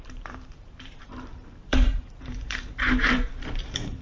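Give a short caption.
Large kitchen knife hacking at a roasted lamb head, the blade striking the skull.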